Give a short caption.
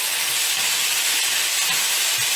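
Sliced onion, tomato and yellow pepper sizzling in hot oil in a wok, a steady hiss, with a few faint taps and scrapes of a spatula stirring them.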